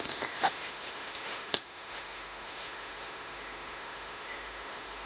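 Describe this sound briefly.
Steady high-pitched drone of insects.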